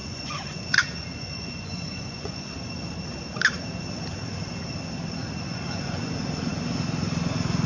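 Outdoor ambience: a steady high whine throughout, two short high chirps about a second and about three and a half seconds in, and a low rumble that grows louder over the last few seconds.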